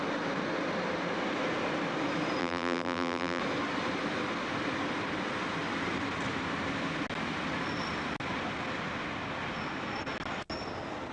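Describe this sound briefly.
A Swiss Federal Railways electric locomotive and its passenger coaches rolling past along the platform.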